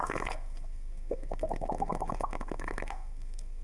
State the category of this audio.
Sound effects > Objects / House appliances